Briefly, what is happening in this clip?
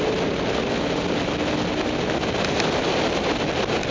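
Wind rushing over a motorcycle-mounted microphone at road speed, with the Honda VFR800's V4 engine running underneath.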